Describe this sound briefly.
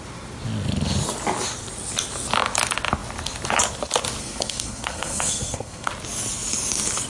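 English bulldog chewing an empty plastic water bottle.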